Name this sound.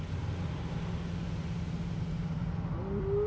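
car wash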